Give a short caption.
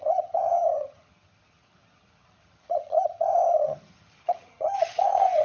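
Spotted dove cooing: four phrases of low, quick coos, each of a few notes, with short pauses between them. Faint chirps of other small birds are heard in the background.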